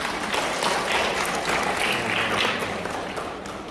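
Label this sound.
applause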